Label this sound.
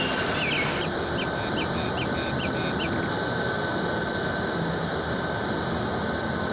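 birds, airplane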